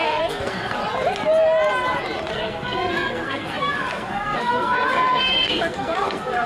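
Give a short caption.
High-pitched girls' voices shouting and cheering across a softball field, several overlapping calls, some long and drawn out, with no clear words.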